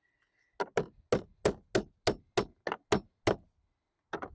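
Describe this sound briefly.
Sheet lead being dressed with a plastic lead dresser.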